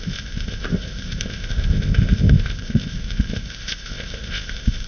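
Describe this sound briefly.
Underwater reef sound heard through an action camera's housing: a steady low rumble with constant crackling and clicking.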